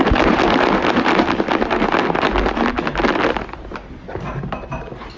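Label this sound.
crinkling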